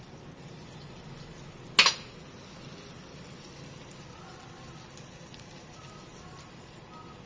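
A single sharp clack about one and a half seconds in, like a metal hand lemon squeezer set down on a plate, over a steady faint hiss.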